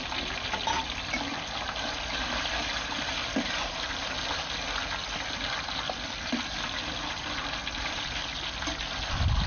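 Chicken pieces sizzling in a frying pan as they are stir-fried, with a metal spatula scraping through them and clicking sharply against the pan a few times.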